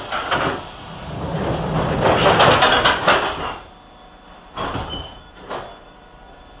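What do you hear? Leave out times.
Train wheels running through the station.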